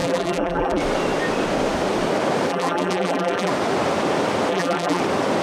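River current rushing steadily over a shallow, stony riffle: an even, unbroken hiss of flowing water.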